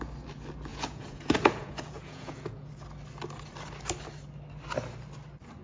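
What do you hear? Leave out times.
Cardboard packaging of a fry pan being opened and handled: flaps and inserts scraping and rustling in irregular short strokes.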